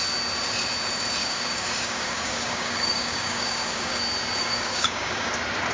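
Steady rush of air and fan noise inside a parked Boeing 777 cockpit from its ventilation and equipment cooling, with a thin high whine that stops with a click about five seconds in.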